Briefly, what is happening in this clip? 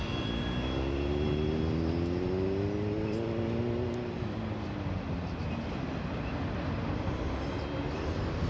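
Autorack freight train rolling past: a steady rumble of wheels on rail.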